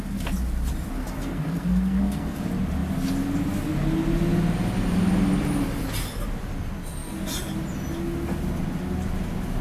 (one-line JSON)
{"title": "Mingzhi Rd., Taishan Dist. - Follow the visually impaired", "date": "2013-12-31 10:10:00", "description": "On the bus, Walking on the road, Walking through the elementary school, Traffic Sound, Zoom H6", "latitude": "25.04", "longitude": "121.42", "altitude": "19", "timezone": "Asia/Taipei"}